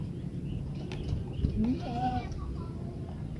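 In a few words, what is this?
animal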